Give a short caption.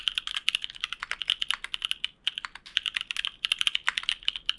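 Fast continuous typing on a Duck Blackbird mechanical keyboard fitted with Krytox 105-lubed Zealios V1 62g tactile switches on a polycarbonate plate, GMK Olivia keycaps and no sound dampening.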